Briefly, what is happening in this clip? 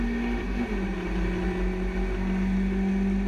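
BMW Compact Cup race car's engine at high revs, heard from inside the stripped cabin, pulling hard with the pitch climbing under acceleration.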